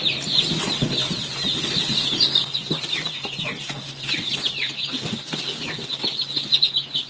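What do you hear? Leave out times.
Day-old chicks peeping continuously, a dense stream of short, high, falling cheeps, with rustling and soft handling sounds as they are set down one by one into a cloth-lined wicker basket.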